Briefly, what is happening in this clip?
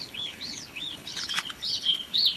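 Birds chirping and calling, several short high calls at a time.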